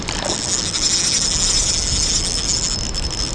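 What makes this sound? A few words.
fishing reel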